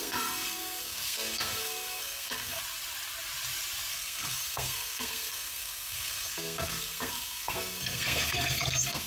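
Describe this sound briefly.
Sliced vegetables sizzling in a stainless-steel wok as a wooden spatula stirs and tosses them, with small scrapes and clicks against the pan.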